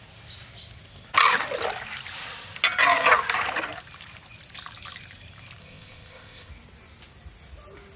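A metal ladle stirring the thick broth of a simmering pork rib curry in a wok, in two short spells of sloshing about one and a half and three seconds in.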